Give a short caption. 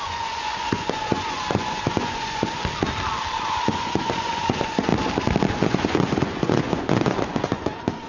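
Fireworks firing in rapid succession, a dense run of sharp bangs and crackles over a high, nearly continuous whistle that starts again with each new shot.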